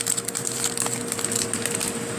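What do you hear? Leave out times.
Basketball card pack being opened by hand.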